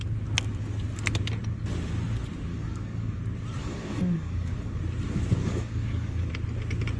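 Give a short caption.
A steady low hum runs throughout, with scattered small clicks and crinkles from a plastic drink bottle being opened and drunk from.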